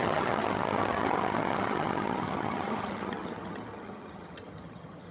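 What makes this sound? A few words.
screwdriver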